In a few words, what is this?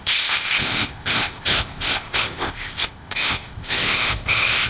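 spray can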